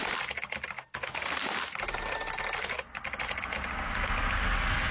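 Rapid computer-keyboard typing clicks in quick bursts with short pauses, then a rising whoosh that swells louder over the last second or so.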